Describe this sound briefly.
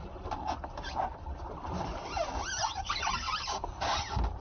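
Low rumble of wind and sea on a small boat's open deck, with scattered knocks of hands and gear and indistinct voices.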